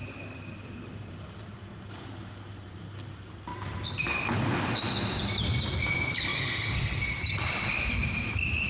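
Badminton rally on a wooden indoor court: rackets strike the shuttlecock about once a second, while the players' shoes squeak and thud on the floor. The rally starts about four seconds in, after a quieter pause.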